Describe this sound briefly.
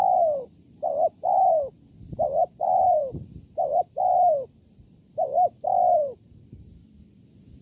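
Spotted dove (tekukur) cooing.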